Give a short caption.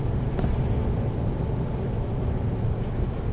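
Caterpillar C13 ACERT inline-six diesel of a NABI 40-foot transit bus running steadily, with a ZF Ecomat automatic transmission, heard from the rear seats inside the bus.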